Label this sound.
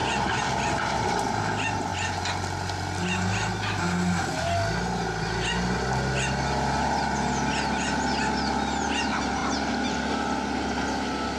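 backhoe loader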